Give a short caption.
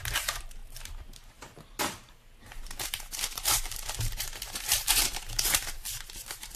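A hockey trading-card pack's wrapper being torn open and crinkled by hand, in a run of quick tearing and crackling noises.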